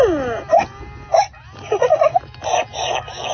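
Short wordless high-pitched voice sounds: brief gliding whines and murmurs broken by pauses, with a soft rustle near the end.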